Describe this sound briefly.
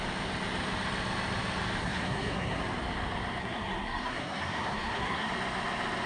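2004 Cadillac DeVille's 4.6-litre Northstar V8 idling steadily, heard from over the open engine bay.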